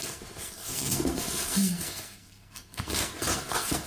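Cardboard parcel being handled and its packing tape cut open: scattered soft knocks, scrapes and clicks of the box and the cutting tool, with a short lull midway.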